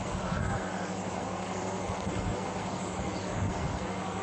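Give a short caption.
Outdoor ambience of short chirping animal calls over a steady low hum and hiss.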